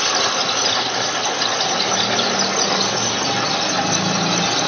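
3D-printed GP7 model train running along the track with a steady high squeal, ending in a sudden thump just before the end.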